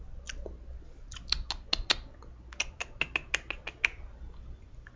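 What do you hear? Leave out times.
Light clicking of computer keys being typed. A few scattered clicks come first.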